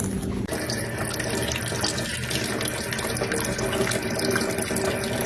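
Kitchen tap running in a thin stream, splashing over cupped hands into a stainless steel sink, starting about half a second in and running steadily.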